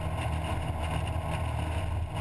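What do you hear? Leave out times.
Twin Mercury 496 Mag 8.1-litre V8 engines of a Formula 33 SS powerboat running steadily at wide-open throttle, about 60 mph, with the rush of the churning wake behind the stern.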